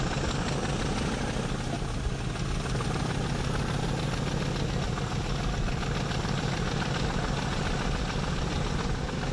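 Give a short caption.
Class 50 diesel-electric locomotive 50015's English Electric 16CSVT V16 engine working hard under load ("thrash"), heard from the leading coach.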